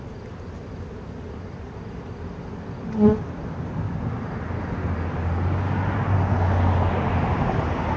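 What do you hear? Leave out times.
Honeybees buzzing around an open hive.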